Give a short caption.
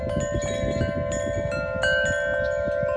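Wind chimes ringing: many pitched notes struck at random moments, each ringing on and overlapping the next.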